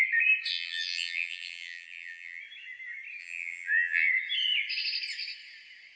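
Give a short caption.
Songbirds singing.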